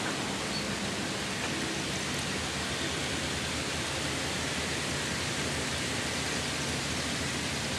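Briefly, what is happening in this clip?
Steady outdoor background noise: an even hiss with a faint low hum underneath, with no distinct events.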